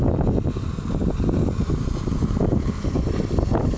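Wind buffeting the microphone: a loud low rumble that rises and falls without letting up.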